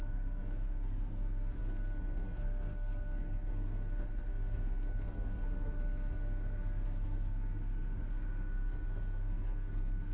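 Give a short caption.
Sany SY35U mini excavator's diesel engine running steadily under working load, with a constant high whine over the low engine drone, as the bucket pushes gravel.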